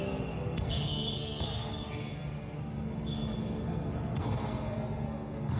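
A volleyball being struck by players during a rally: a few sharp hits, the loudest about four and a half seconds in and another near six seconds, over the steady background of a large gym.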